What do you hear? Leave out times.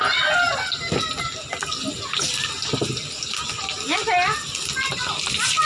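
Sliced garlic and dried anchovies sizzling in hot oil in a wok, with a wooden spatula scraping and clicking against the pan as they are stirred. A few brief pitched calls sound in the background.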